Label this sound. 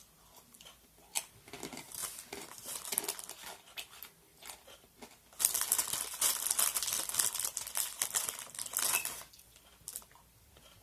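snack wrapper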